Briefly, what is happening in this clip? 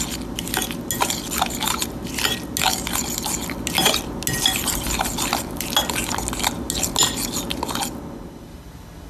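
A utensil stirring a thick, crumbly mixture in a ceramic bowl, with quick scraping and clinking against the bowl.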